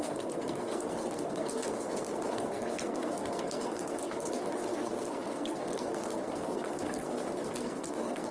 Fitness Center, Ithaca, NY, USA - Ice melt (dpa stereo mix)
Ice droplets from the roof of the Fitness Center. Two sets of footsteps pass, one starting from the left and one starting from the right.
Recorded with two DPA 4060 lavaliers (spaced roughly 6m apart)
New York, United States